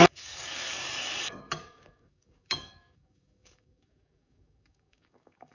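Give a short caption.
A Ninja Professional 1500-watt countertop blender gives one short pulse, its motor whirring through a tomato mixture before cutting off.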